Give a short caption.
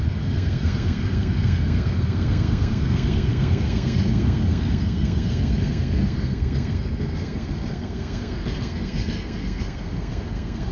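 Freight cars of a passing train rolling by close at hand.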